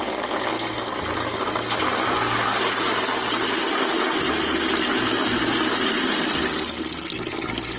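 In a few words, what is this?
water tap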